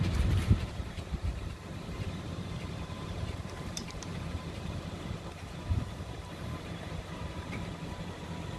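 Low, uneven rumble with a faint steady hum above it, a thump about half a second in and a few light clicks.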